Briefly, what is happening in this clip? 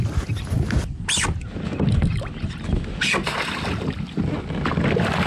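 Knocking, rustling and water sounds from a kayak while a hooked smallmouth bass is fought and reeled in: irregular thumps against the hull and gear.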